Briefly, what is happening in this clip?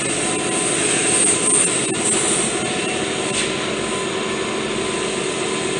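Air compressor running with a steady hum.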